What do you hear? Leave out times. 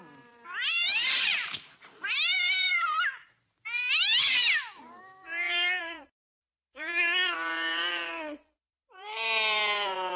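Cat caterwauling in the yowls of mating.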